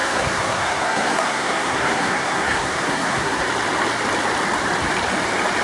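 Shallow river rapids rushing steadily over rocks, with a brief tick near the end.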